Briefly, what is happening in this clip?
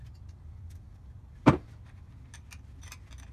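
Hand tools and metal drill-press parts clinking, tapping and rattling during disassembly.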